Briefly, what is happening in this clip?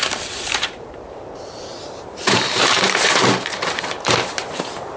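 Sharp cracks and snaps at uneven intervals, some trailed by a brief crunching rustle.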